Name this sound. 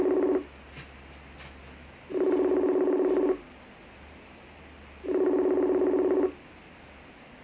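ringing tone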